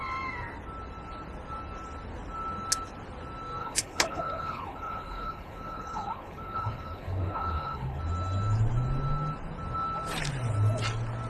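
A vehicle's reversing alarm beeping steadily, one tone repeating a little under twice a second, over a heavy vehicle's engine whose low note rises and falls as it manoeuvres. A few sharp clicks stand out, the loudest near the end.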